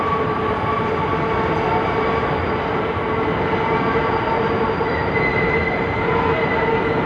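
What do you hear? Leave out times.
New York City subway 7 train pulling into the station.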